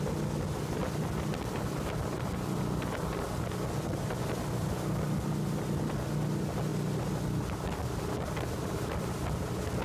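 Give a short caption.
Motorboat engine running steadily at speed under the load of towing an inflatable tube, over the rush of churning wake water and wind buffeting the microphone.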